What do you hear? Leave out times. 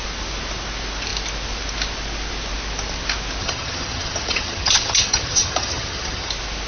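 Scattered clicks of a computer keyboard and mouse, a few at a time with pauses between, over a low steady hum.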